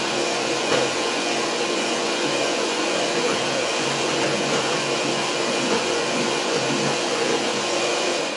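Electric hand mixer running steadily, its beaters whipping cream and sugar in a bowl; it stops at the very end.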